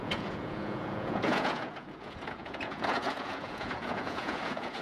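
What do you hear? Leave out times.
A scrapyard grapple claw gripping and dragging a demolition derby car's body off a trailer: crunching, scraping sheet metal with sharp metal clanks.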